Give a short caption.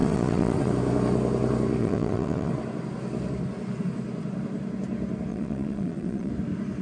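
Volvo N10 truck's diesel engine running as the truck drives past on the highway.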